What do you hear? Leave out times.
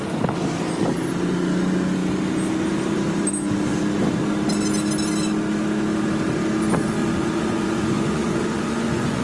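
Truck engine running steadily at an even speed, heard from inside the cab while driving.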